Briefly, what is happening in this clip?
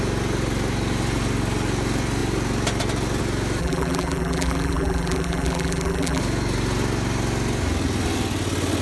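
Cub Cadet garden tractor's engine running steadily while the tractor is driven across grass.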